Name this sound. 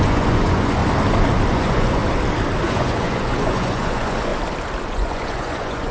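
ocean waves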